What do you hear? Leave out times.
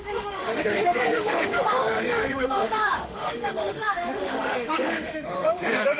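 Several people talking over one another in a heated argument, with overlapping voices and no single speaker clear.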